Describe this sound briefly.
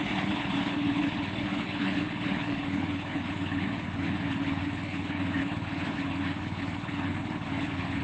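Portable drum concrete mixer running: its small engine hums steadily while the drum turns a batch of concrete.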